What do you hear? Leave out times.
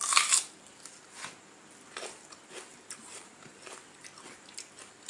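A person eating rice and curry by hand close to the microphone.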